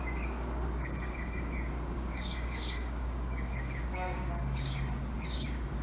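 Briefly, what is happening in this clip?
Black felt-tip marker drawing short detail strokes on paper, heard as short high chirps and scratches in quick runs over a steady low hum.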